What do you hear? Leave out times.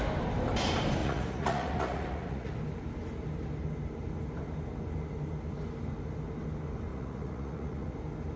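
Kukje AF350 tractor's diesel engine running steadily.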